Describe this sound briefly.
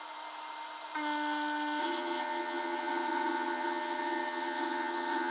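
CNC milling machine's end mill cutting aluminium at about 20,000 rpm: a steady high-pitched whine with overtones.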